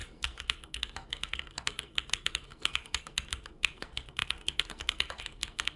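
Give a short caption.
Steady typing on a Praxis IM mechanical keyboard with lubed Gateron X linear switches, PBT keycaps and a top-mounted aluminium plate with flex cuts: a dense stream of crisp key clacks, broken now and then by short pauses.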